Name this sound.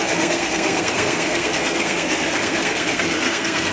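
machine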